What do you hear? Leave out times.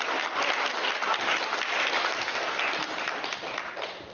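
Audience applauding.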